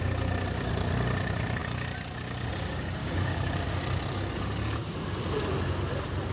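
Diesel engines of two Swaraj tractors, a 735 FE and an 843 XM, running steadily without revving.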